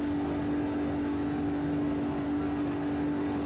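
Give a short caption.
Motorboat engine running steadily under way, heard from aboard.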